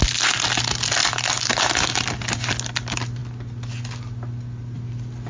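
Foil wrapper of an Upper Deck hockey card pack being torn open and crinkled for about three seconds. After that it turns quiet, with only the faint rustle of the cards being handled.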